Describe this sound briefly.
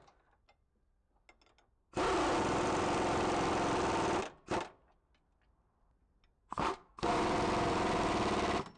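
Impact wrench hammering in repeated bursts, snugging up the radius rod bracket nuts and bolts.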